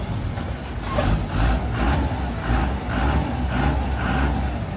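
Diesel tipper truck engine running under load and revving as the truck moves on a muddy, stony slope.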